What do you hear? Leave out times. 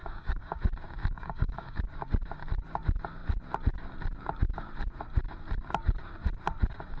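A runner's footfalls on a wet, slushy road, thudding in a steady rhythm, heard through a chest-strapped camera that jostles with each stride, over a low rumble of wind and movement noise on the microphone.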